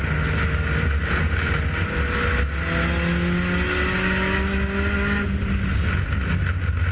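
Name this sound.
race car engine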